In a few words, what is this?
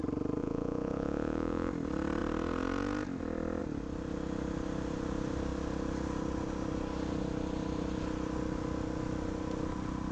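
motorcycle engine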